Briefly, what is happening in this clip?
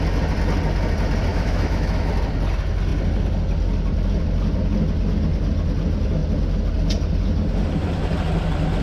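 Airboat engine idling steadily at a constant level.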